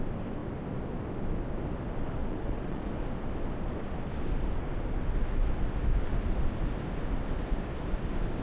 Winter Evening Wind (02.01.21)
9:20 p.m. on 2/2/21 in Huntington, NY. Recorded with a Sound Devices Mix Pre-3 and an Audio-Technica BP4025 microphone (with a Rode Blimp Windshield). The file can be looped.
frost, snow, ice, Wind, evening, winter, cold